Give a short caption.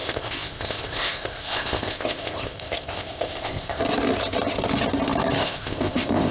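A small cardboard box being handled and worked at close to the microphone: irregular scraping, tapping and rustling of cardboard and tape.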